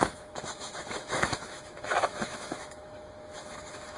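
Denim rustling as a jeans leg is pulled up, and hands handling a fabric ankle holster, in several short soft scuffs, with one sharp click about a quarter second in.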